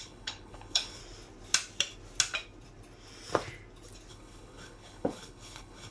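Dough being pressed flat by hand and rolled out with a rolling pin on a countertop: soft rubbing with about half a dozen irregular light knocks and clicks as the pin and hands meet the counter.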